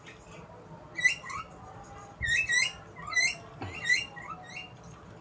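A small animal's short high-pitched chirps, about five of them, single and in a quick pair, each a sharp upward hook.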